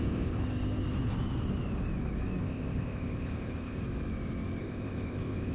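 A two-wheeler's engine running steadily at cruising speed, heard from the rider's seat as an even hum with road noise and a faint high steady whine.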